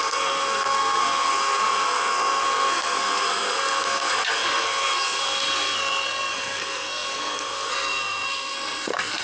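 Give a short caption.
Hydraulic log splitter running with a steady hum while its ram forces wet stumps apart.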